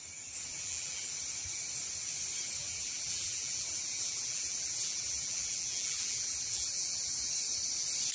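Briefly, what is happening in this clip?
Steady high-pitched chorus of rainforest insects.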